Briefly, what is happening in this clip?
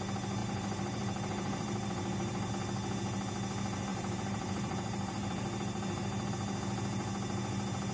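Luxor WM 1042 front-loading washing machine running its spin with an unbalanced load.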